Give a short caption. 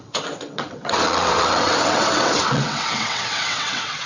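Impact wrench hammering as it backs out the bolts of a pickup's damaged rear bumper: a series of sharp knocks.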